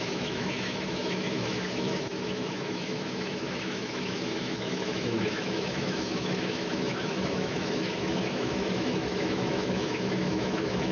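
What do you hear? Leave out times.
Whole green bell peppers frying in a kadai of hot oil: a steady sizzle and bubbling.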